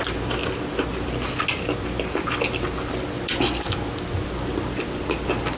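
Close-miked eating: soft chewing and wet mouth clicks as king crab meat in cheese sauce is bitten and chewed, with two sharper clicks a little past halfway.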